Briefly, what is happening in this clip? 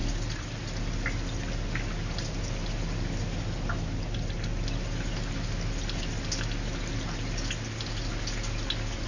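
Floodwater flowing over a road, a steady rushing and pouring of water.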